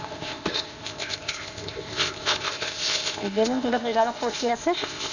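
Light kitchen handling: scattered clinks of metal bowls and rustling as raw fish pieces are handled, with a woman's voice speaking briefly in the background about two-thirds of the way through.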